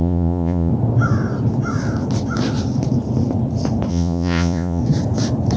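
A crow cawing three times in quick succession, followed by a few shorter rasping calls, over a steady low rumble.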